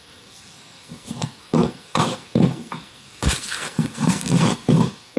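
Handling noise: a series of about ten irregular knocks and clicks, starting about half a second in, as objects are moved and set down.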